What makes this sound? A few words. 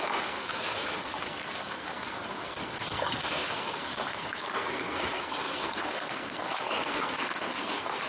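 water lapping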